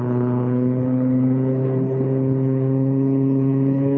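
Portable fire pump's engine running flat out at high revs: a steady, loud engine tone creeping slightly upward in pitch as it drives water through the hoses to the spraying nozzles.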